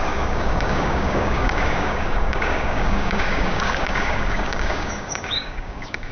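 Outdoor ambience: a steady rushing noise with scattered sharp clicks, which falls away about four and a half seconds in, leaving a bird chirping a few times.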